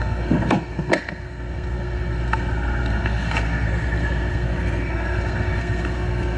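Two sharp plastic knocks about half a second apart, about half a second in, as the Sea-Doo GTS 130's glove compartment lid is shut and latched. A steady low hum carries on underneath.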